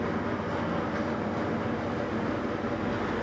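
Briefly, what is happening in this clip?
Car ferry's engines running with a steady drone as the ferry pulls away from its pier.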